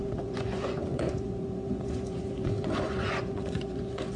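Paper rustling and a few soft knocks as a hardcover picture book is handled and its pages turned, the loudest knock about three seconds in, over a faint steady hum.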